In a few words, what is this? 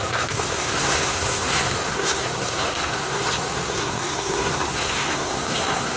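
vegetable handling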